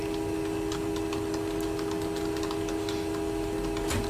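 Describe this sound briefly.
A few scattered clicks and taps.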